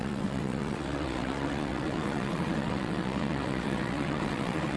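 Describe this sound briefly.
Steady drone of a training ship's engines and machinery: a deep, even hum under a constant hiss, unchanging throughout.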